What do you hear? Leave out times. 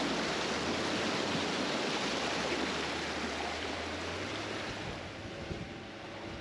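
A Nissan Patrol Y62's V8 engine running as it tows a caravan through creek crossings, its note stepping up and down with the revs.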